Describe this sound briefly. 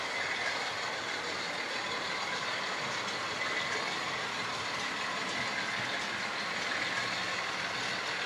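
Model trains running on a layout: the steady whine of small locomotive motors with the rumble of wheels on the track.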